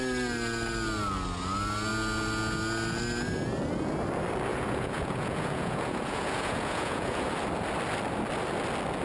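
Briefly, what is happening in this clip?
Brushless electric motor and propeller of a Skywalker V2 foam plane.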